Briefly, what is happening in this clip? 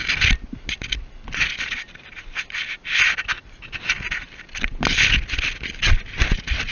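Rope cargo net scraping and rubbing over a body-worn camera as its wearer crawls under the net on grass: a string of irregular rasping scrapes, with a few dull knocks later on.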